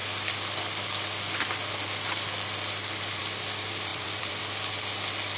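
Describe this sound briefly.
Beef and vegetables sizzling steadily in a hot enamelled casserole pot.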